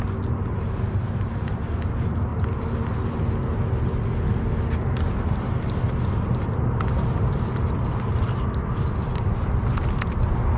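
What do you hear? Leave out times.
A boat motor running with a steady low hum, with a few faint clicks over it.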